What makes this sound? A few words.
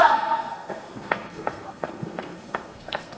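footsteps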